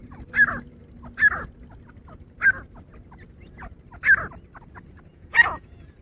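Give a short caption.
Grey francolin calling.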